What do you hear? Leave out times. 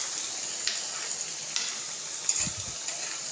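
Bread-and-peanut snack deep-frying in hot oil in a steel kadhai: a steady sizzle with scattered crackles as it fries toward golden.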